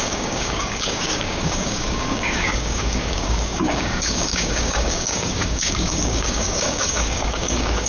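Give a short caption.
A person eating: chewing and mouth clicks scattered irregularly.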